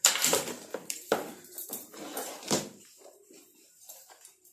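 A pearl-bead necklace handled close by: beads clicking and rattling against each other, with three sharper clicks in the first three seconds.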